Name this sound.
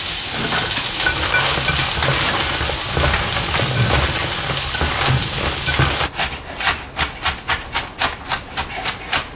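knife chopping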